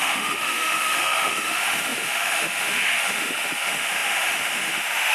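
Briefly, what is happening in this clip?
The electric drive motor and gears of a radio-controlled scale model Tatra 130 truck whine steadily as it churns through loose sand, over a gritty grinding of sand under the tyres.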